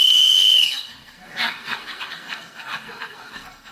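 A whistle held on one steady high note, cutting off about a second in, blown early as a signal. Soft chuckling from the audience follows.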